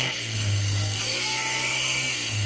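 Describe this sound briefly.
Husqvarna 324L four-stroke string trimmer being pull-started.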